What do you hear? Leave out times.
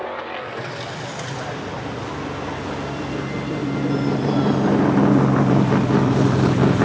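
A 750 hp Ford V8 in a 1995 Roush Mustang GTS-1 Trans-Am race car, accelerating hard and changing gear so that its pitch climbs and drops several times.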